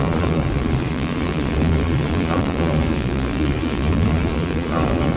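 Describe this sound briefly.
Heavy industrial machinery running at a hot forging press.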